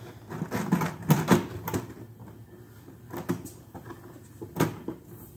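Light knocks and clunks of the plastic cover of a Raymarine R418HD radar radome being shifted and seated on its base: a cluster of them about half a second in, then a few single ones.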